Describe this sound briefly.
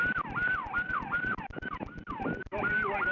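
Police car siren on a fast yelp.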